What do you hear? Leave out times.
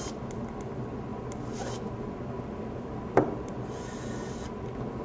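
Precision screwdriver driving small screws into an aluminium plate to fasten a COB LED.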